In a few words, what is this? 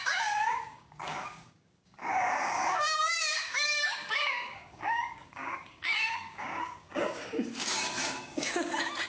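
dog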